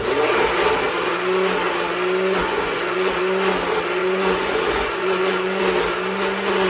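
Countertop electric blender switched on and running, blending garlic cloves with olive oil; its motor hum wavers slightly in pitch. The mix is thick and not blending fully, so the blades tend to stick on whole cloves.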